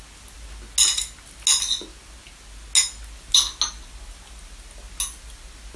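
Metal chopsticks clinking against a ceramic bowl while gathering noodles: about five sharp clinks spread over a few seconds, the second and fourth loudest.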